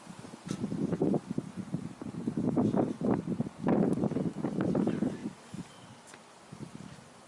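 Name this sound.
wind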